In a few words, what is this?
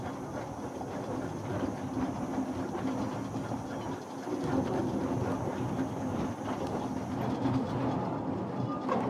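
steam locomotive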